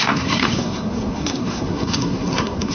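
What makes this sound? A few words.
paper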